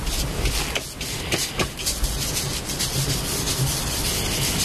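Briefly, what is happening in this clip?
A painting knife scraping and smearing paint over and over across a metal palette tray, mixing a sky colour.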